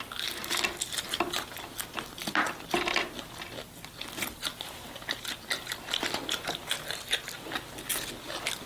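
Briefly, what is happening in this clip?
Close-up eating sounds: biting and chewing crispy fried chicken wings, with crunching of the fried coating and wet mouth sounds.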